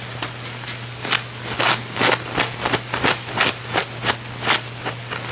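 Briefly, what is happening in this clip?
Close-up ASMR hand sounds.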